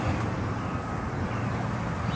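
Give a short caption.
Steady outdoor background noise with a low hum, and a few faint short chirps.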